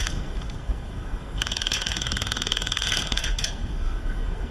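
Electric airsoft rifle firing on full auto, a rapid even rattle of shots. A burst ends just after the start, and a second burst of about two seconds begins near the middle.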